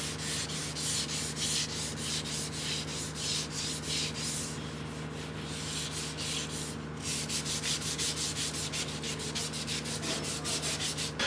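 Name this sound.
hand sanding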